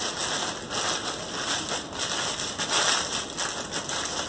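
Metallized plastic hair cap crinkling and rustling as it is pulled on and adjusted over the hair by hand, an uneven crackly rustle.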